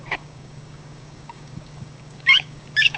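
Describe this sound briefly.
Long-tailed macaques giving short, high-pitched squeaky calls in small groups with pauses between, some sliding quickly up and down in pitch.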